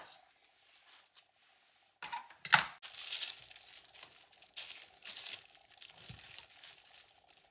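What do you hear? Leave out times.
Intermittent crinkling and rustling of sheet material being handled, in stretches with pauses.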